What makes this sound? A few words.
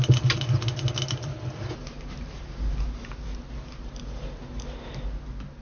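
flange clamp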